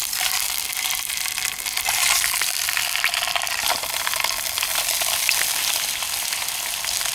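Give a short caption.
Sausages and eggs sizzling in a frying pan.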